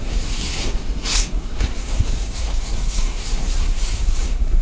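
Flat ink blending brush rubbing ink onto smooth card stock: repeated scratchy brushing strokes, one louder stroke about a second in.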